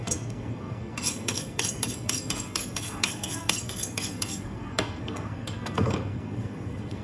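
A long kitchen knife drawn rapidly along a honing steel: a quick run of ringing metallic strokes, about four or five a second, for a few seconds. A couple more strikes follow, then a dull thump, over a steady low hum.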